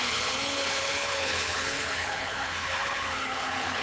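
DJI Mavic Pro quadcopter hovering high overhead, its propellers giving a faint steady hum whose pitch wavers slightly as the motors hold position.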